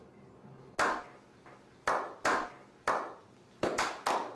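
Slow clap: single loud hand claps about a second apart that speed up near the end as the others join in.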